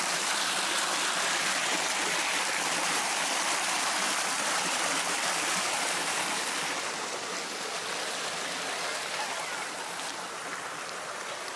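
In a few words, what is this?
stream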